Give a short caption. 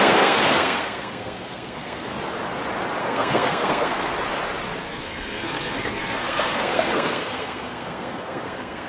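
Small waves breaking and washing up a sandy beach.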